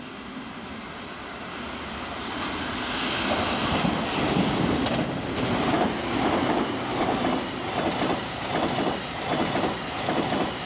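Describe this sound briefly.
Freight trains passing on rail.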